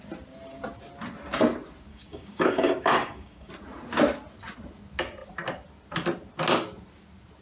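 A scattering of faint clinks and knocks from metal tooling being handled at a stopped metal lathe, about ten in all at irregular intervals.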